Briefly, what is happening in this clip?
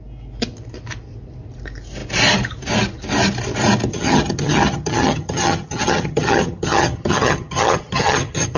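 Metal utensil scraping flaky frost off the inside of a freezer in quick, repeated strokes.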